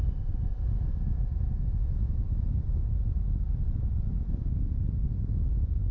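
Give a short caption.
BMW F700GS motorcycle's parallel-twin engine pulling away and accelerating.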